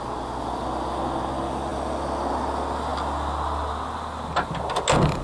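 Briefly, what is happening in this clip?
Pickup truck tailgate slammed shut.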